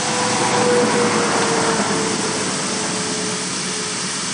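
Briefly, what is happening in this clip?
Grain cart auger unloading corn into a Richiger grain bagger, with the tractors' engines running steadily.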